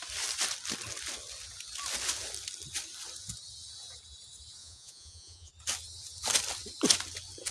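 Rustling and crackling of dry leaves and twigs: scattered short crackles, the loudest about six to seven seconds in.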